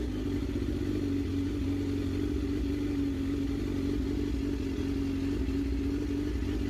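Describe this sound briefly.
Suzuki GSX-R1000's inline-four engine idling steadily with an even, unchanging pitch.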